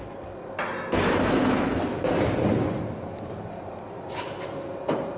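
A few metal clanks and knocks from handling welding gear on a steel workbench: a loud pair about a second in and a lighter knock near the end.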